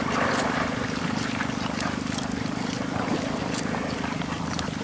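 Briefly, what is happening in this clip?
Swamp buffalo tearing and chewing water plants: scattered crisp clicks and crunches over a steady low motor hum.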